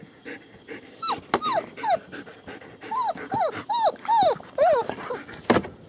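Roughly three-week-old German Shepherd puppies whimpering: a run of about eight short, high-pitched whines, each falling in pitch. A single sharp knock comes near the end.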